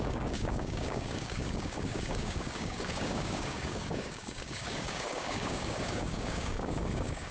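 Mountain bike tyres splashing and churning through a muddy, water-filled rut, with wind buffeting the microphone.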